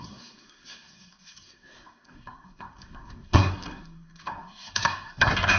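Bench vise being cranked with a long bar to press a needle-bearing cap out of a Chevrolet Nova prop shaft's universal joint between two sockets: metal clicks and creaking under strain, a loud knock a little over halfway through, then a run of creaking and grinding near the end as the cap is forced through the yoke.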